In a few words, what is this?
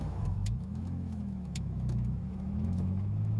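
car engine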